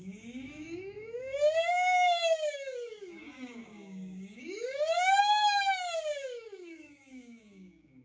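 A woman singing a vocal warm-up siren: one sustained vowel slides smoothly up about two octaves and back down, twice, the second peak a little higher. It is sung with a deliberately loose jaw and relaxed throat, resisting the urge to tighten on the way up.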